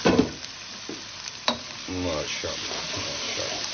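Thick onion-tomato masala frying and sizzling in a non-stick wok, stirred and scraped with a wooden spoon. A couple of loud knocks just after the start and a sharp click near the middle; the sizzle and scraping are steadier from about halfway.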